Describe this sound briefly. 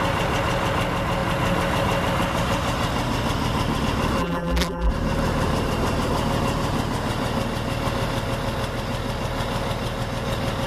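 Diesel engine of a 1988 Kenworth-badged Volkswagen 13-210 truck idling steadily.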